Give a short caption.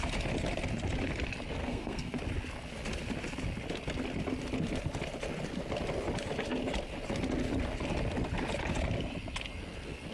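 Canyon mountain bike ridden along a forest singletrack: tyres running over dirt and dry leaves, with frequent clicks and knocks as the bike rattles over rocks and roots, and wind rumbling on the microphone.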